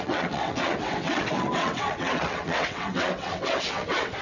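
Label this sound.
handsaw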